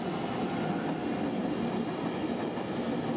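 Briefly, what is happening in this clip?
JR Kyushu 813 series electric train accelerating away, its traction motors whining in several tones that rise in pitch together, over growing rumble and clatter of wheels on the track.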